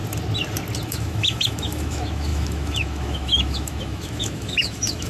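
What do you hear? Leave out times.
Ducklings peeping.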